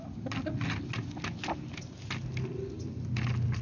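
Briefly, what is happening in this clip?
A flock of hens clucking low while pecking at pumpkin pie in an aluminium foil pie tin, their beaks tapping the tin in quick, irregular clicks.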